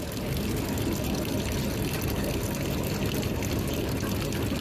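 Steady low rushing noise, like running water, holding even throughout.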